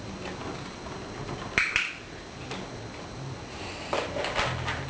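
A Border Collie puppy's claws clicking and tapping on a bare wooden floor as it steps around. The sharpest click comes about two seconds in, with a cluster of lighter taps a little after four seconds.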